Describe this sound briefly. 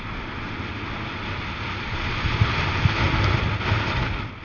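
Snowboard sliding over groomed snow: a steady rush.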